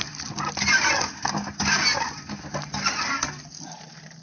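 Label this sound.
water splashing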